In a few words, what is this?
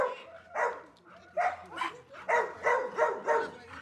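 dog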